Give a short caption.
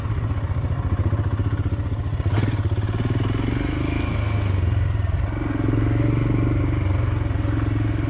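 Royal Enfield Himalayan's single-cylinder engine running as the motorcycle is ridden at low speed, the engine note swelling and easing off several times with the throttle.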